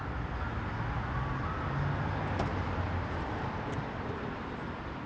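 Steady low rumble of a car, engine and road noise heard from inside the cabin.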